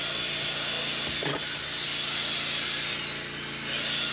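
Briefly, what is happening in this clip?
Cordless drill with a scrub brush attachment whirring as it agitates shampoo into car carpet and cloth seat upholstery.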